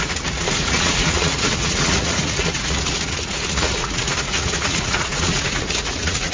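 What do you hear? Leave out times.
Heavy wind-driven rain and hail pelting a vehicle's windshield and body in a severe thunderstorm: a loud, steady din dotted with many sharp hits.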